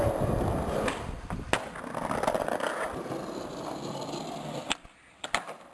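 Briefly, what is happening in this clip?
Skateboard wheels rolling on pavement, with a few sharp clacks of the board striking the ground.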